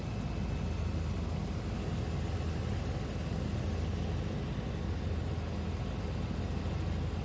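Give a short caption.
Helicopter in flight, heard from inside the cabin: a loud, steady rotor and engine drone with a low rhythmic throb.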